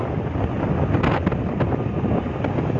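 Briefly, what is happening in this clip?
Wind rushing over the microphone of a camera held in a moving vehicle at highway speed, a loud steady rush mixed with road noise.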